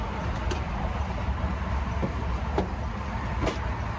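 Steady low rumble throughout, with a few light knocks and creaks as a person moves about and sits down on a Luggable Loo plastic bucket toilet.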